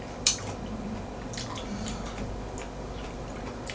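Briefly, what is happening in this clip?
Chopsticks clicking and tapping against plastic takeout containers and bowls during a meal: scattered light taps.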